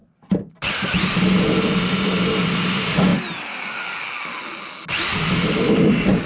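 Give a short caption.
Handheld electric drill boring through a thin aluminium box wall in three runs. The motor whine rises, holds and falls with each trigger pull.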